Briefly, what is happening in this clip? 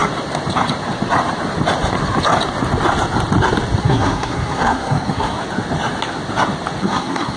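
Hoofbeats of a polo horse cantering on the soft dirt floor of a corral: a run of dull, uneven thuds that come and go in loudness as the horse circles.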